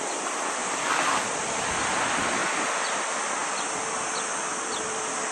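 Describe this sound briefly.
Jet airliner engines on the runway.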